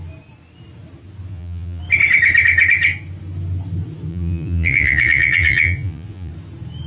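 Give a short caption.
Female yellow-vented bulbul (trucukan) calling.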